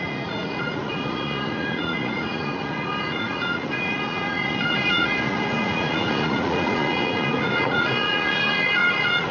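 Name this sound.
siren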